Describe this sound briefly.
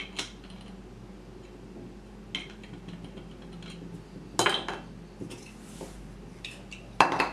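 Hard plastic Duplo-style toy bricks clicking and clacking as a genuine Duplo brick is tried on knock-off bricks and the stack is pulled apart and set down on the table.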